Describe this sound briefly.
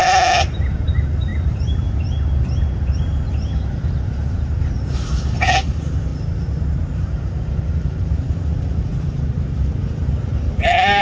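Sheep bleating.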